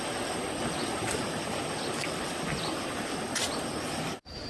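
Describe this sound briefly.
Outdoor ambience of insects trilling steadily at a high pitch, their calls switching on and off, with scattered low rustling and a few faint clicks.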